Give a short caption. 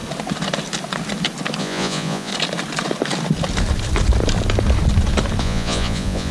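Horses walking downhill on a rocky trail, their hooves clip-clopping irregularly on stones and dry ground.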